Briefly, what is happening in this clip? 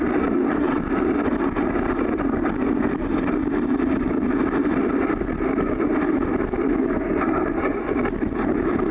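Steady, muffled rushing of a dog sled gliding over snow behind a running four-dog husky team, with no let-up.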